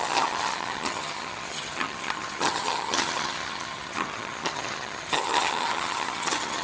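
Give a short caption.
Tennis ball being hit with a racket and bouncing on a clay court: irregular sharp knocks.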